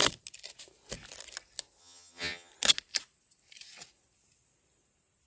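A machete cutting a bamboo shoot off at its base: a run of sharp cracks and crunches, loudest about two and a half seconds in. A short rustle of the shoot's husk and dry leaf litter follows.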